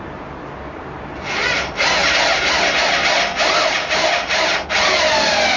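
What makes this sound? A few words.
drill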